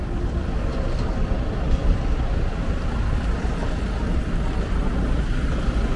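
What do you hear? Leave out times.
Road traffic passing alongside the sidewalk.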